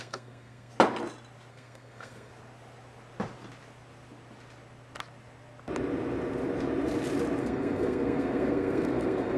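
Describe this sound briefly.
A glass baking dish being handled: a few sharp knocks and clinks.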